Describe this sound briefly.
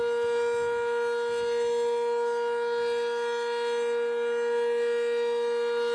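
Sentry 10V mechanical tornado siren sounding a short alert.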